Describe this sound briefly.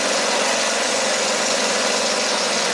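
Snap-on impact wrench with a 21 mm socket working the Jeep JK's rear lower control arm bolt loose. It gives a few short bursts.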